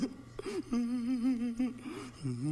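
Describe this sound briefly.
A man's voice making exaggerated non-speech sounds.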